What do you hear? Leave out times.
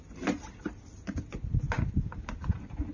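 Plastic clicks and knocks as a corrugated vacuum hose is pressed into the storage clips and channel of a plastic shop vac body. A handful of separate sharp clicks.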